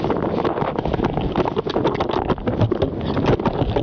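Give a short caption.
Strong wind buffeting the microphone in a steady rumble, with many irregular knocks and crackles mixed in.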